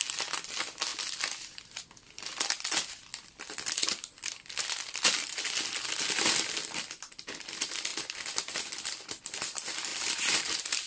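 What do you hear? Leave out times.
Clear plastic zip-lock bags of diamond-painting drills crinkling as they are handled and sorted, in quick irregular crackles.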